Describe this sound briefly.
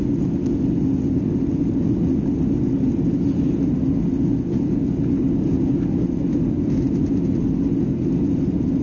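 Jet airliner cabin noise on the approach to landing: the steady drone of the engines and rushing air, deep and unchanging.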